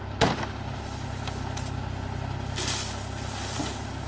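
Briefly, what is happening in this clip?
Nissan 350Z's V6 idling steadily.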